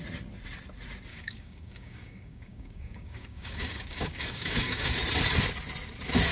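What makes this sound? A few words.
paper napkin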